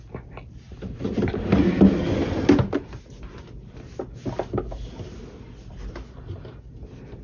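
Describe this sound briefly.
Handling noises at a sewing machine: fabric rustling and scattered light knocks and clicks as the machine is moved and the fabric is set under the presser foot. The loudest stretch of rubbing.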